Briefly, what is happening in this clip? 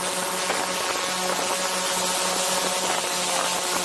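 Multirotor drone's motors and propellers buzzing steadily in a hover, heard from right beneath the rotors: a constant hum of several pitches over a rushing hiss of propeller wash.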